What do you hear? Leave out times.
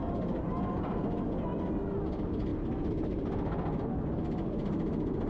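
B&M dive coaster train being hauled up its lift hill by the lift chain: a steady, loud mechanical rattle and rumble of the chain and train wheels on the track.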